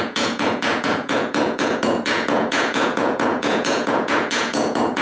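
Rapid, even taps of a screwdriver's plastic handle striking the end of a steel rod, about five or six knocks a second, used as a makeshift hammer.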